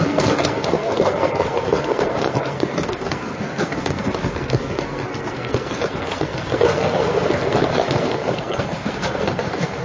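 A 7mm-scale (O gauge) model train running past on the track: a steady rumble with many irregular clicks from the wheels running over the rail joints and pointwork.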